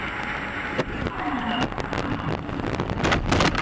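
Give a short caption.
Road noise inside a moving car.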